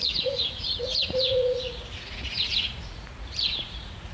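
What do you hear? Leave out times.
Wild birds singing and chirping in quick high phrases.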